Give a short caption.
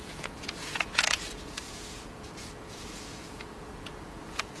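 A sheet of writing paper being handled and folded by hand into a long narrow strip: crisp rustles and creasing swishes at irregular intervals.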